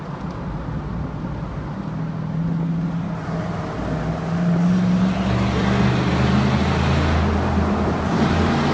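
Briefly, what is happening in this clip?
Chevrolet 1500 pickup's straight-piped six-cylinder engine heard from the cab with the windows down.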